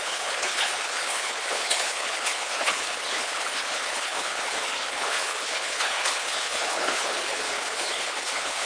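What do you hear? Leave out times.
Steady rain falling on a puddle and wet fallen maple leaves: an even hiss, with many single louder drop hits standing out all through.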